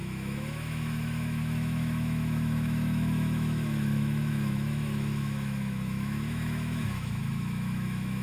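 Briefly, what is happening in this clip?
ATV engine running under load as the quad wades through deep water, with water splashing and hissing around the front.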